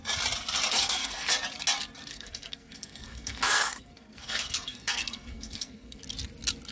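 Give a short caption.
Wet snail shells clinking and rattling against one another and the bowls as handfuls of freshly rinsed snails are scooped out of a steel basin of water and dropped into a small glass bowl.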